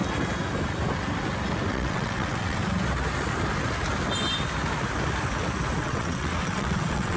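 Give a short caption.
Riding a motorbike in town traffic.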